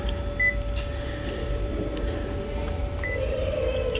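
Two short, high key-press beeps from a copier's touchscreen control panel as buttons are tapped, about half a second in and again near the end, over a steady machine hum.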